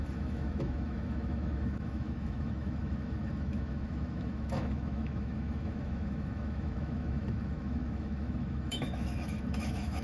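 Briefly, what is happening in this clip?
A metal spoon stirring and scraping around the bottom of an enamel saucepan, mixing a dark sauce.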